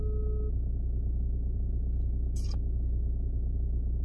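Telephone ringback tone over a phone line: one steady beep that ends under a second in, then a gap, over a steady low hum, with a short click about two and a half seconds in.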